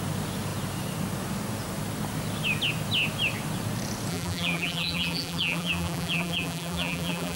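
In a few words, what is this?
bird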